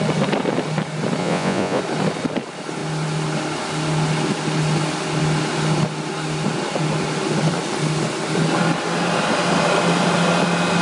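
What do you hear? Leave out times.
Twin Suzuki outboard motors running at speed on a speedboat: a steady engine drone over wind and water noise from the wake.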